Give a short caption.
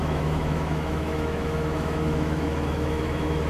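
Kubota tractor's diesel engine running steadily under load, heard from inside the cab as it drives through muddy ruts.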